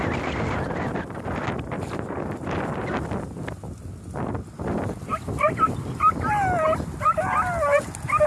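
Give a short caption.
Beagle hounds giving tongue on a scent trail.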